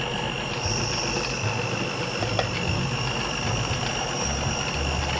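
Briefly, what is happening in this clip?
Electric stand mixer's motor running steadily on low speed while its beaters knead flour and water into pizza dough.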